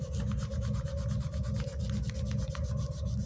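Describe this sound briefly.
Pink oil pastel rubbing against the paper of a drawing book in faint, steady colouring strokes.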